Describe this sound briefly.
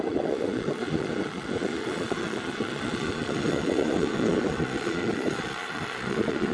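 Kubota M6040SU tractor's four-cylinder diesel engine running under load as it pulls a cultivator through flooded paddy mud.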